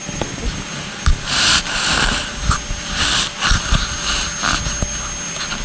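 Close-up handling noise on a moving camera: irregular short puffs of hissing noise right at the microphone, with a sharp knock about a second in and another after three and a half seconds.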